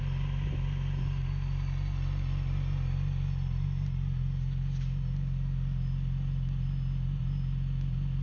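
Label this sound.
motorcycle exhaust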